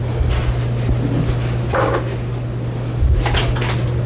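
Handling noise: a few light knocks and clicks of things being moved about, the loudest about two seconds in and a short cluster of clicks near the end, over a steady low hum.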